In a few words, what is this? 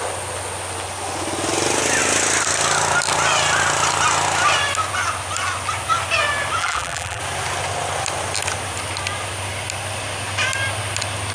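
diesel locomotive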